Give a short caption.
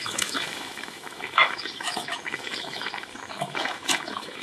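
Cooking sounds from a boiling cast-iron cauldron: a run of small clicks and light clinks.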